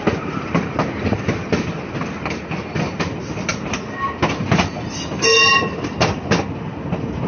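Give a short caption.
Train wheels rolling on the rails, heard from an open gondola car: a steady rumble with many sharp clacks and knocks.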